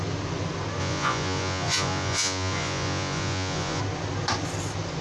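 Four sharp taps of a kitchen knife on a wooden chopping board as baby corn is cut into pieces, the third the loudest, over a steady low hum.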